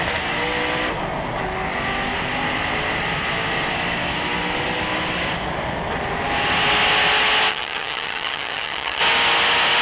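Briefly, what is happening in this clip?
Hennessey Venom GT's twin-turbo V8 at full throttle, heard from inside the cabin.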